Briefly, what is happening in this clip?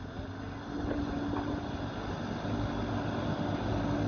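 Hidromek 102B backhoe loader's diesel engine working under load while it moves dirt, its note rising and falling with the throttle.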